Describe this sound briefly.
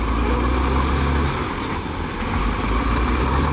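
Heavy diesel earthmoving machinery working.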